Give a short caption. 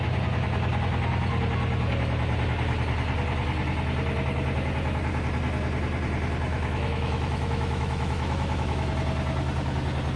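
The yacht's engine running steadily under way, a low even hum heard from inside the cabin below deck.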